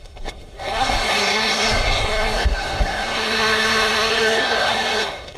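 Electric heat gun switched on about half a second in, its fan motor running with a steady hum and rush of air as it shrinks tubing over a crimped battery-cable lug. It switches off shortly before the end. A few handling clicks come before it starts.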